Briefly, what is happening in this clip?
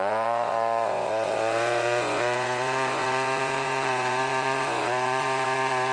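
Two-stroke gas chainsaw felling a tree. The engine blips up and down.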